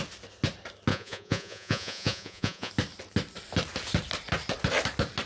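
Football bounced by hand on tarmac, dribbled continuously in a steady run of sharp thuds, about two and a half bounces a second.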